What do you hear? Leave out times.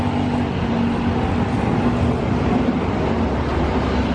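Diesel engine of a parked Mercedes-Benz coach idling steadily, with road traffic passing.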